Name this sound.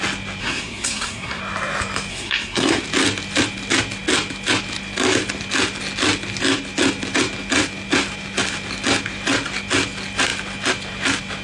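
ice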